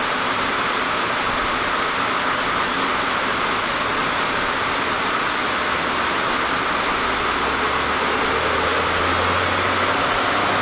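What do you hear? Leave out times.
A SEAT Leon's engine on a rolling-road dyno during a power sweep, over a steady fan-like rush.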